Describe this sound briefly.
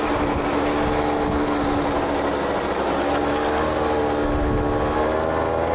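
Suzuki Street Magic scooter's engine running while riding, heard from on the bike.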